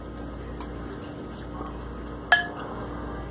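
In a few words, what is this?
slurping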